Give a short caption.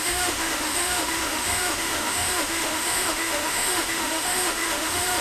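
Starter motor cranking a BMW N52 straight-six with its spark plugs out, injectors and coils unplugged, for a compression test on one cylinder.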